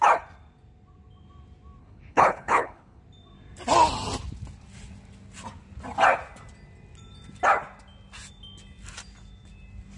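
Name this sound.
dog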